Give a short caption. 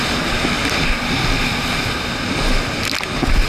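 A jet ski engine running steadily under way, with irregular thumps and splashes as the hull hits choppy waves, plus wind on the microphone.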